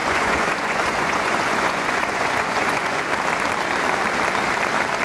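A large stadium crowd clapping steadily: a sustained round of applause from thousands of fans.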